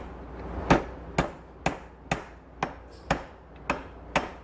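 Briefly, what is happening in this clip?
Hammer blows on the U-joint yoke of a bush hog driveshaft, meant to drive out the stuck, heated bearing caps.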